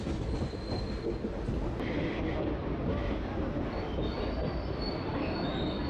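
Passenger train running into a station, heard at the coach's open door: a steady loud rumble and clatter of the wheels on the rails, with thin high squeals from the wheels coming in about two-thirds of the way through as it slows.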